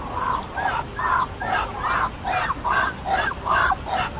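Muscovy ducks calling in a steady run of short, hoarse calls, about two to three a second.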